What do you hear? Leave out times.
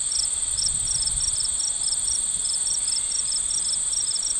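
Outdoor insect chorus.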